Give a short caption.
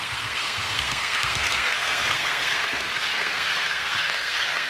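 HO scale model container train running on sectional track: a steady hiss from the wheels rolling on the rails, with a low motor hum underneath.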